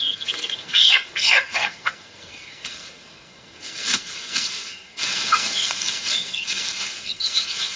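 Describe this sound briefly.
Steady wind hiss with small birds chirping.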